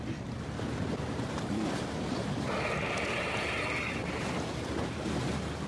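Surf washing over a rocky shore with wind buffeting the microphone. A louder hissing rush comes about two and a half seconds in and lasts about a second and a half.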